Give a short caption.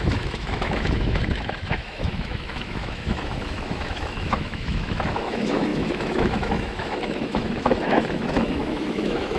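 Specialized Turbo Levo electric mountain bike riding down a trail: tyres rolling over the ground and the bike rattling, with frequent short knocks, and wind buffeting the microphone.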